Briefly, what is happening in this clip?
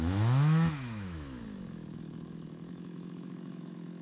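Two-stroke chainsaw idling steadily and revved up again and again while cutting firewood. Some revs are quick blips that rise and fall at once.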